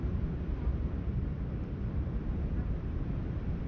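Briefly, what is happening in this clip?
Steady wind buffeting the microphone, a low rumbling noise, with ocean surf washing underneath.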